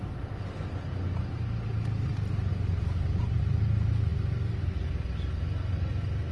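A vehicle engine idling with a steady low hum, amid street traffic noise.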